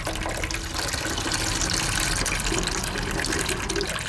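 Coolant draining from a disconnected cooling hose of a BMC 1.5 diesel engine into a plastic bucket, a steady pour that grows a little stronger about two seconds in, as the engine's cooling system is drained.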